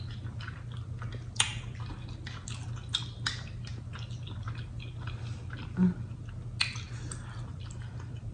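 Close-miked chewing of soft cooked chitterlings in hot sauce: quiet, wet mouth sounds with scattered sharp clicks, over a steady low hum.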